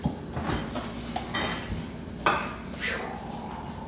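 A few light knocks and clinks of a glass baking dish being picked up and handled, the sharpest knock about two and a half seconds in.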